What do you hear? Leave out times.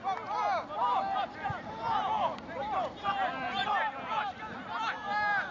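Many voices of rugby players and sideline spectators shouting and calling out over one another, no words clear.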